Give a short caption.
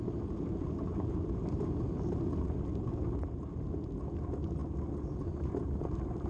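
Motorcycle engine running under way, with a steady low rumble of engine and wind noise.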